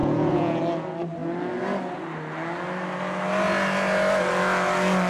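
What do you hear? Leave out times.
Rally cars, among them Subaru Imprezas with their flat-four engines and a Mercedes-Benz CLK, driven hard one after another on a dirt track. The engines rev up and down, rising and falling in pitch, with some tire noise as the cars slide through the corners.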